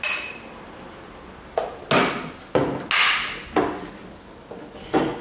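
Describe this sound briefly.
A metal spoon clinking against a small glass bowl while sugar is measured out, and jars and a bottle knocked down on a countertop.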